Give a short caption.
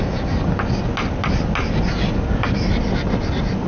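Chalk tapping and scratching on a chalkboard as words are written, a run of faint irregular clicks.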